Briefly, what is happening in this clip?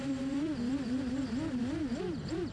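FPV quadcopter's brushless motors (Hyperlite 2206.5 1922KV) driving 6-inch props, heard from the onboard camera.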